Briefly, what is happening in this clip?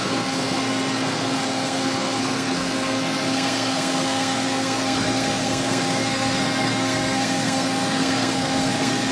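Toshiba BTD-200QF CNC horizontal boring mill running under power while its rotary table turns: a steady machine hum with one strong low tone and fainter higher tones over a hiss.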